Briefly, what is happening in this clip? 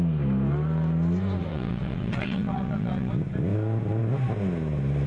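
A Ford Focus RS WRC rally car's turbocharged four-cylinder engine revving hard, its pitch climbing and dropping again and again through gear changes and lifts, with tyres squealing as the car slides through tight turns.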